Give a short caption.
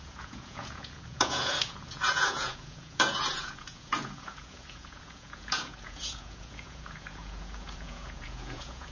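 A metal ladle stirs a thick curry in a metal wok, clinking and scraping against the pan several times.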